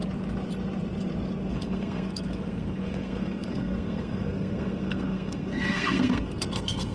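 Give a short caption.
Cordless drill with a Phillips bit driving a screw through a transducer mount into an aluminum boat's transom. After a stretch of faint steady hum.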